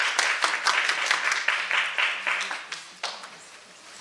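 Audience applauding, the clapping dying away about two and a half seconds in, followed by a single sharp click.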